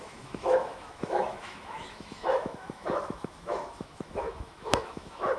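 A dog barking over and over at an even pace, a little under two barks a second, with a few sharp clicks in between, the loudest about four and a half seconds in.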